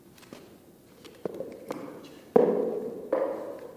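Four sharp knocks, each ringing on briefly as it fades in a large hall, with the loudest a little past halfway. They come from plastic training cones being handled and set out on the floor.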